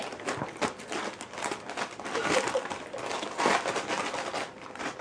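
A beagle mouthing and tearing at a wrapped present: the wrapping paper crinkles and rustles in irregular bursts as the dog pulls at it.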